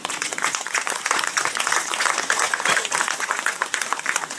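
A group of people applauding, with dense, irregular hand claps that thin out and die away near the end.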